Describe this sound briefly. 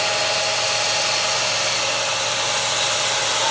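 Steady hiss of a mist coolant sprayer over a milling machine's spindle running as a three-flute carbide end mill cuts a part, with a few steady machine tones under the hiss.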